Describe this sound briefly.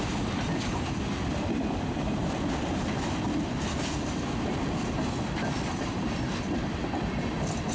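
Freight cars (covered hoppers and tank cars) rolling past at a grade crossing, steel wheels clacking steadily over the rail joints and crossing with a continuous rumble.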